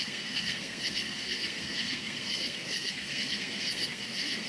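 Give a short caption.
Crickets chirping in a steady night chorus of rapid, even pulses, with a higher-pitched trill coming and going over it.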